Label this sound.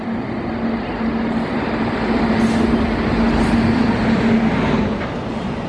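freight train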